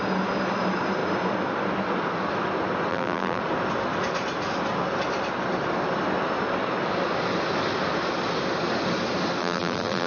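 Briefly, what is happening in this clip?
Airliner jet engines running: a steady, even rushing noise with a faint high whine.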